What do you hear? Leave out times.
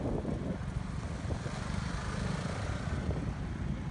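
Street traffic.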